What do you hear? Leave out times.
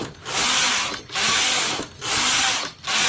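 Domestic knitting machine carriage being pushed back and forth across the metal needle bed, knitting one row with each pass.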